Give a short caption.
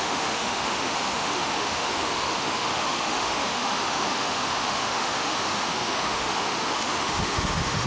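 Flash-flood water rushing steadily down a normally dry creek bed, pouring over rock ledges and stones.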